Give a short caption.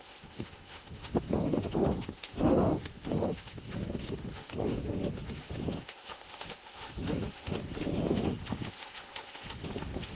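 Several horses walking on a trail, their hooves clip-clopping irregularly on gravel and dirt, heard from the back of one of the horses.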